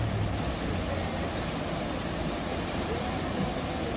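Steady rushing of a class II whitewater rapid.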